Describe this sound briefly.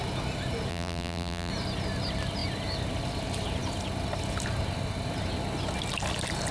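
A hooked fish thrashing and splashing at the surface while being played on a rod.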